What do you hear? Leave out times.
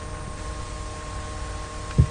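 A steady hum with several faint, even tones, broken by a few sharp clicks.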